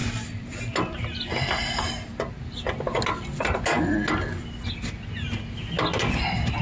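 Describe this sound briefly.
Irregular metallic clicks, knocks and scrapes of hand work on a Wheel Horse 520H garden tractor's belt drive, as the tiller drive belt is worked onto the pulleys, with a few sharper knocks among them.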